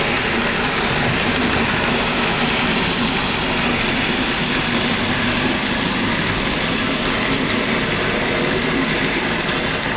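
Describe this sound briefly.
Sound decoder in an N gauge Revolution Trains Class 321 electric multiple unit model, playing electric-train running sounds through the model's small speaker, mixed with its wheels running on the track. The sound is steady throughout.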